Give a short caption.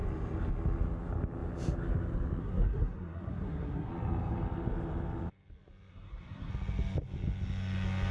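Powered paraglider's engine and propeller running steadily, with wind buffeting the microphone.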